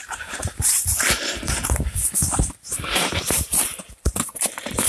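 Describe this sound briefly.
Footsteps crunching over a thin layer of snow and loose broken brick rubble.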